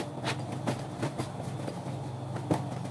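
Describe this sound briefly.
Soft rustling of cotton fabric and scattered light taps and clicks as a lined cloth zip bag is pushed right side out through its zipper opening, over a steady low hum.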